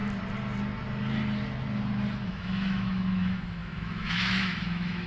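Off-road rock-racing buggy engine revving up and down, swelling and easing every second or so as the buggy drives through snow.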